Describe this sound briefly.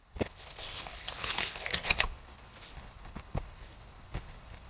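Scissors snipping the paper band off a coiled USB-C cable, with rustling of the paper and cable as it is handled.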